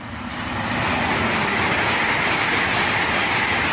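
Great Western Railway Class 800 IET train passing through the station at speed without stopping. Its rushing noise builds over about the first second, then holds loud and steady.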